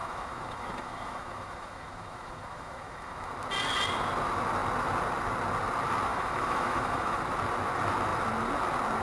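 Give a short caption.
Loud, steady in-car driving noise of a Škoda Rapid 1.6 MPI: engine and tyre noise picked up by a windscreen dash camera.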